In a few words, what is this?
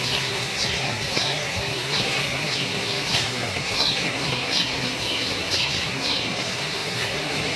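bird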